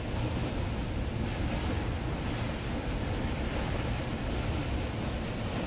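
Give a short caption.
Passenger train running across a railway bridge, heard from the open window: a steady, loud rumble and rattle of wheels on rails.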